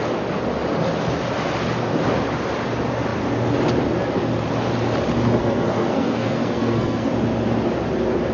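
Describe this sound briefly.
Powerboats running fast through choppy water.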